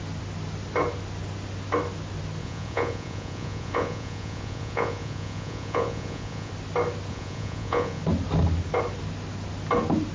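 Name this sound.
longcase clock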